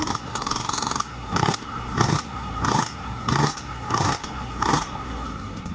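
Piaggio Zip SP scooter's two-stroke engine, with a Malossi 172 cc kit, 35 mm Keihin PWK carburettor and PM Tuning PM59 expansion exhaust, being blipped. It gives about eight short rev bursts in quick succession, then drops back to a steady idle about four and a half seconds in, while being warmed up from a cold start.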